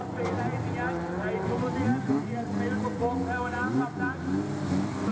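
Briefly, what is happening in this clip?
Folkrace cars racing on a dirt track, several engines revving up and down repeatedly as the drivers lift and open the throttle through the corners.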